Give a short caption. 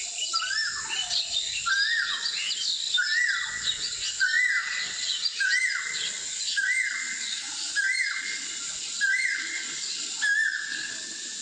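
Birds chirping.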